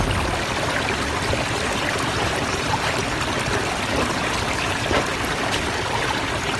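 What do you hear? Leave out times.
A woodland brook babbling steadily: water running over and around the sticks of a beaver dam, an even rushing trickle throughout.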